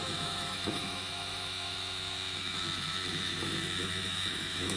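Steady low electrical hum with a thin high whine above it, and two light clicks about four seconds apart.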